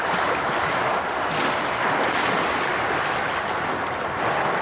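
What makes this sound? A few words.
waves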